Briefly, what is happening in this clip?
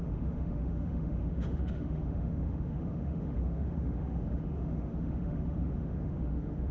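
Steady engine and tyre noise of a truck driving at road speed, heard from inside the cab as a constant low rumble.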